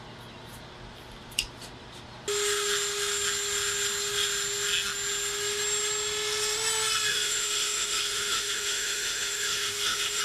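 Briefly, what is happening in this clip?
Sanding work.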